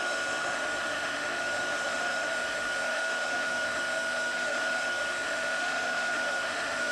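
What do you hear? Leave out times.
Handheld craft heat tool blowing hot air steadily, its fan giving a steady high whine over the rush of air, drying a gel-medium image transfer.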